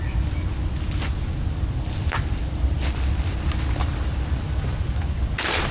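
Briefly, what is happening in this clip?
Banana plant being picked by hand.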